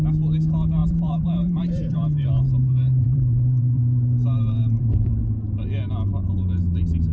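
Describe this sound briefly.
Toyota Corolla T Sport's petrol engine heard from inside the cabin, its note climbing steadily as the car accelerates.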